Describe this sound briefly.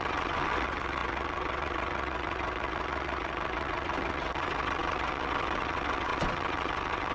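Tractor engine running steadily.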